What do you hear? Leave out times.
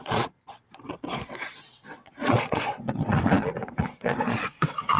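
A cardboard box being cut and opened by hand: scraping, rustling and thunks of cardboard as a sleeve is slid off and the flaps are pulled open.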